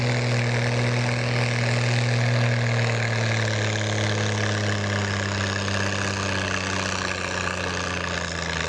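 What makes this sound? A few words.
tractor engine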